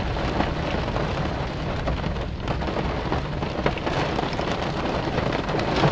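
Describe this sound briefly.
Heavy rain falling steadily through a thunderstorm.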